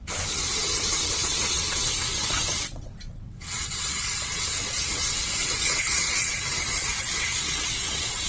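Aerosol carburetor cleaner hissing out through a straw onto a soot-blackened generator spark arrestor screen to clean off carbon. There is one burst of about two and a half seconds, a short pause, then a long burst of about six seconds.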